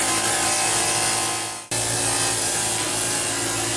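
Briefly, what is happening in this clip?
Bench grinder motor running with a wire brush wheel, the spinning bristles rubbing against a steel hand-saw blade to strip rust. The hum and scrubbing jump abruptly a few times.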